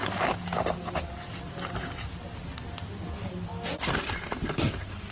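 Handling of a breadfruit roasting on charcoal: leaves rustle and coals shift with small clicks. Two sharp knocks come about four and four and a half seconds in, the second the louder.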